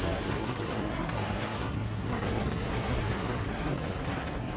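Kawasaki KLX140 pit bike's single-cylinder four-stroke engine running steadily while being ridden, heavily buffeted by wind on the microphone.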